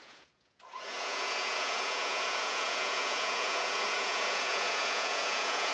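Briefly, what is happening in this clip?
Plastic bin liner rustling and crinkling.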